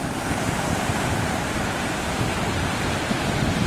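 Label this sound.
ocean surf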